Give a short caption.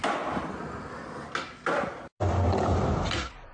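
Skateboard tricks on concrete: several sharp snaps and claps of the board popping and landing, with the wheels rolling on the ground between them, in short bursts that cut off abruptly.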